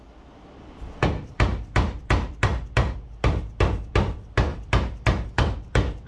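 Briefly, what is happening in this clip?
Hammer blows on a chisel driven into the cut seam of an aluminum NP241C transfer case to split it apart: a handful of scattered strikes.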